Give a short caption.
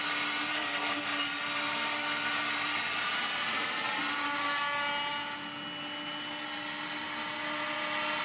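Align T-Rex 550E electric RC helicopter in flight: the whine of its motor and rotor blades, rising and falling in pitch as it manoeuvres.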